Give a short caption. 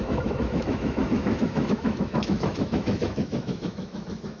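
A steam locomotive pulling coaches approaches round a curve with a fast, steady rhythm of exhaust beats.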